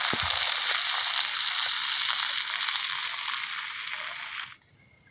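Meat frying in a pan over a wood fire: a steady sizzle that slowly fades and cuts off suddenly about four and a half seconds in.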